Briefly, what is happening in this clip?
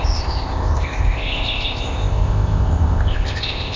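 Many birds chirping and trilling one after another throughout, over a steady low background rumble.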